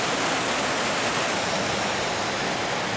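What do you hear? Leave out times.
Mountain stream rushing and tumbling over boulders in white-water rapids.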